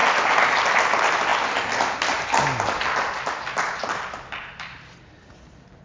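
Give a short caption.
Audience applauding.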